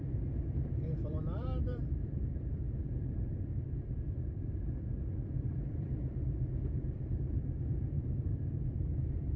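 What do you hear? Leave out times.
Truck cab at road speed: a steady low rumble of engine and road noise. Short stretches of an indistinct voice come and go over it.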